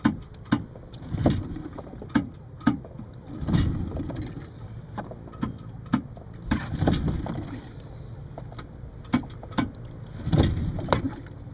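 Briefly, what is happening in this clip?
Yamaha outboard motor being pull-started: repeated pulls of the recoil starter with clicks, knocks and short low surges.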